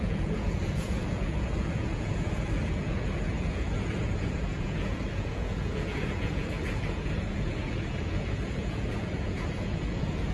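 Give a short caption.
Steady low rumble of diesel railcars running at a railway station.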